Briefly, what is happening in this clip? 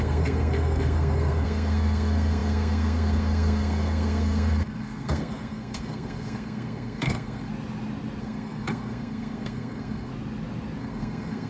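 Lever-release metal scoop scraping through thick kabocha pumpkin batter and clicking against a metal muffin tin as it drops portions into the cups, over a steady low hum.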